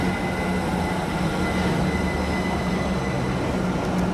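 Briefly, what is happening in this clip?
Southern Class 377 Electrostar electric train on the rails.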